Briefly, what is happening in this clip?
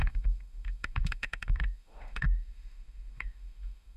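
Ski gear clicking and knocking during a run through trees.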